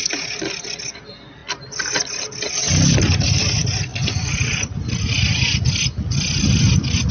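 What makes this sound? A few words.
animal claws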